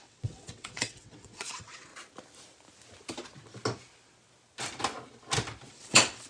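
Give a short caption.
Trading-card packs and their cardboard box being handled and stacked: scattered light taps and clicks.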